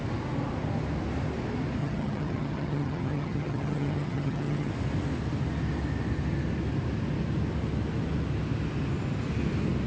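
Steady low rumble of city road traffic: cars, taxis and motorbikes running on the street.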